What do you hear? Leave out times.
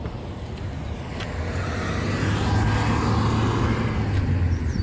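Outdoor park ambience with small birds chirping now and then.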